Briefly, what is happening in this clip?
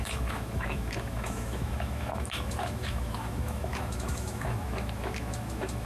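Close-miked chewing and crunchy bites of Korean fried chicken, an irregular scatter of small crackling crunches.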